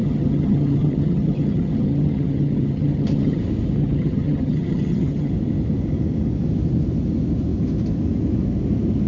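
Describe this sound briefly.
Cabin noise inside an Airbus A321-231 climbing after take-off: a steady, deep rumble from its IAE V2500 turbofan engines and the air rushing past the fuselage, with a faint thin tone above it.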